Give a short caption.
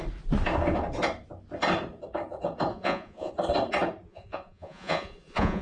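Irregular thumps, knocks and rubbing in a narrow enclosed trailer with plywood walls and floor: footsteps on the plywood and a handheld camera bumping and brushing against clothing and the trailer wall.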